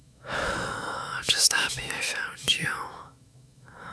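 A man whispering close to the microphone, the words too breathy to make out, with a few sharp mouth clicks in the middle.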